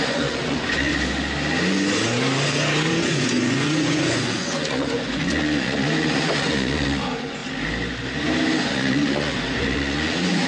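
Off-road race car's engine, heard from inside the open cockpit, revving up and down repeatedly as it is driven.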